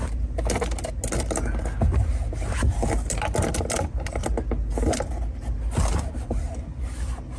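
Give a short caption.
A paper towel wet with rubbing alcohol being wiped back and forth over the hard plastic center-console trim, giving a run of irregular scrapes and rubs. This is the cleaning step that preps the plastic for adhesive tape.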